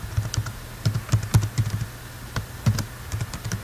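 Typing on a computer keyboard: key clicks coming in short, irregular runs.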